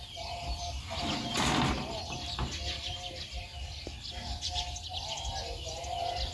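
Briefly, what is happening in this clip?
Birds chirping and calling throughout.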